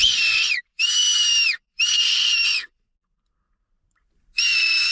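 Fox whistle blown four times to call in a fox: three short, high-pitched calls in quick succession, then one more after a pause of about two seconds. Each call is a steady note of under a second, and the first and last drop in pitch at the end.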